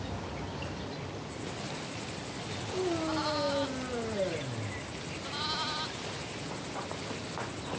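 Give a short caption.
Goats bleating, about half a dozen short calls spread out.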